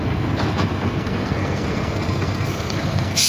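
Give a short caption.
Heavy diesel truck engine running steadily.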